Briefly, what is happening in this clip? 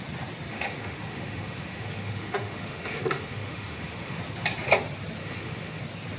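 Steady low background rumble of machinery, with a handful of sharp metallic clicks and knocks from hand tools working the terminals of a steel disconnect switch enclosure.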